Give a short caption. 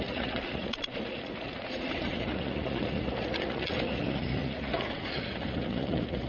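Ibis Mojo HD full-suspension mountain bike rolling fast down a dry dirt trail: a steady rumble of tyres on dirt, with scattered sharp clicks and knocks from the bike over bumps.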